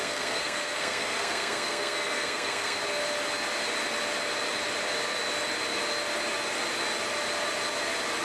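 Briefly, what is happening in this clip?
XPE foam sheet extrusion and foaming line running: a loud, steady rushing machine noise with a thin, steady high whine over it.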